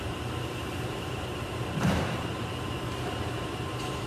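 An inflatable Fit Bone balance platform thumps once on the tiled floor or wall as it is stood on end, about halfway through, over a steady mechanical hum.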